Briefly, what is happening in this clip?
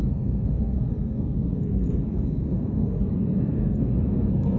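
Jet airliner cabin noise while taxiing on the ground: a steady low rumble of the engines and rolling wheels with a constant low hum, and a few faint ticks.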